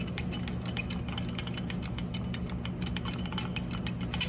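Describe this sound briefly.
Brake lathe's manual feed handwheel being cranked by hand, its gearing giving a rapid run of small mechanical clicks.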